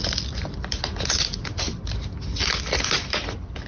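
Small kraft-paper packet crinkling and being torn open by hand, a run of sharp paper rustles and crackles, loudest about three seconds in.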